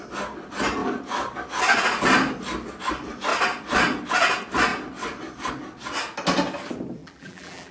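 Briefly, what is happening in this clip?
Hand tools working the willow of a cricket bat.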